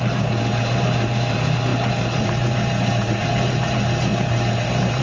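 Electric dough mixer running as it kneads a large batch of hotteok dough: a loud, steady motor hum.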